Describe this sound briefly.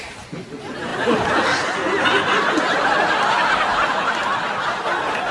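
A roomful of people laughing together.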